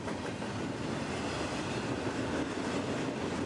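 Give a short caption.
Freight train of intermodal well cars rolling past, a steady rumble of steel wheels on rail with repeated clicking over the rail joints.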